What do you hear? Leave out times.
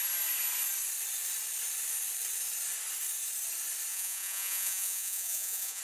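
A single sharp knock.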